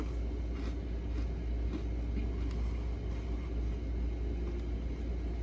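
A steady low room hum, with a few faint, scattered crunches from a sandwich cookie being chewed with the mouth closed.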